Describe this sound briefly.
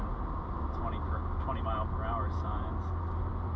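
Steady in-cabin sound of a 1988 Mercedes-Benz 560SL under way: a low drone from its V8 engine, mixed with road and tyre noise, holding an even level throughout.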